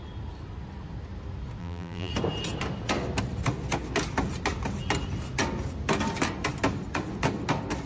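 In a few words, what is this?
kitchen utensils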